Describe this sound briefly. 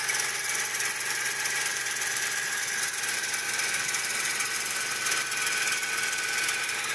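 The V6 engine of a 2004 Toyota Tacoma running steadily, heard up close at the serpentine belt and pulleys, with a strange noise that the owner is tracing in the belt drive.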